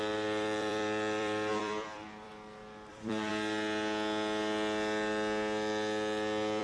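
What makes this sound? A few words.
ship horn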